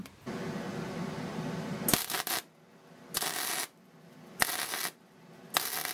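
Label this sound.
drill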